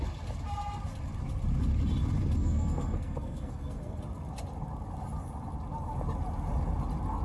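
Inside a moving car's cabin: steady low engine and road rumble, swelling briefly about one and a half seconds in, with a short faint car-horn toot about half a second in.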